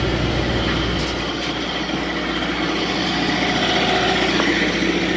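Kohler generator running, a steady low engine hum.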